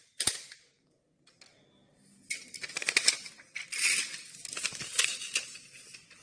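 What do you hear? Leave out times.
Parts of a dismantled Micromax touchscreen phone being handled and pried apart: sharp snaps and clicks of its plastic frame and thin metal and film sheets.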